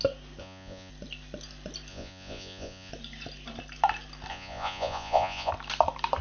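Beer dripping and trickling from a bottle into a glass. First comes a steady patter of small drips, about three a second. From about four seconds in the splashes come quicker and louder.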